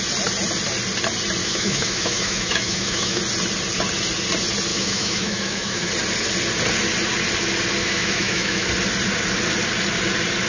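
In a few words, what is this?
sizzling pot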